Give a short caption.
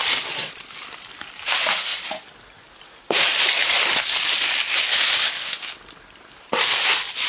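Plastic wrapping and bags crinkling and rustling as they are handled, in several stretches with short quiet pauses between.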